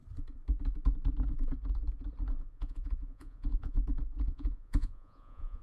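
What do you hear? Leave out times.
Typing on a computer keyboard: a few single keystrokes.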